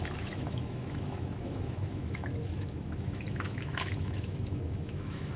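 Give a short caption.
Water with chicken stock in a pan of fried chicken and vegetables heating on the stove, with faint liquid bubbling and scattered small pops and clicks over a low steady hum.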